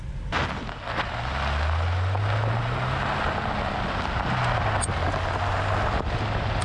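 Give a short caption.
Subaru XV's flat-four boxer engine and tyres on a gravel track, heard from beside the front wheel, with wind on the microphone. A quieter stretch of low steady engine hum comes first.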